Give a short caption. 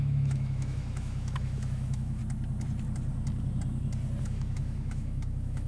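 Truck engine and road noise heard from inside the cab while driving.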